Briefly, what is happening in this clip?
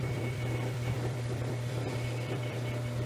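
Drill press motor running steadily while a 7mm twist bit reams out the existing quarter-inch hole in a hand-held glued-up pen blank, cutting smoothly.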